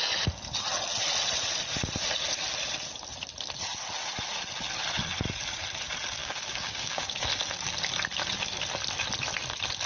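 Besan-battered pumpkin-leaf egg fritters deep-frying in hot oil in a karahi: a steady dense sizzle with scattered small pops, loudest just at the start as the fritters are dropped into the oil.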